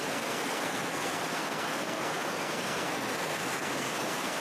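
Whitewater rapids pouring over rock ledges: a loud, steady rush of water.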